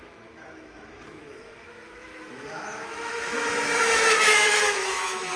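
1000cc superbike racing motorcycle passing at speed: its engine grows louder to a peak about four seconds in, then falls in pitch and fades as it moves away.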